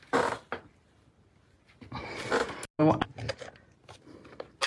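Paper-crafting handling noises: card stock rustling and sliding on the work surface, with a few light clicks and taps of a clear acrylic stamp block on the table.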